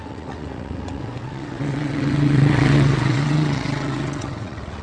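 A motor vehicle driving past: its engine hum and tyre noise swell to a peak about halfway through, then fade away.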